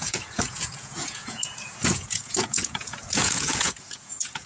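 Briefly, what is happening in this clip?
Someone trying a weathered wooden door: the latch rattling and the door knocking in its frame in an irregular run of clicks and knocks.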